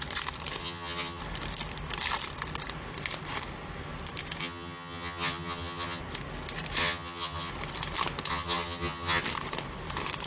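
Foil wrapper of an Upper Deck hockey card pack being torn open and crinkled by hand: irregular crackling and crinkling throughout.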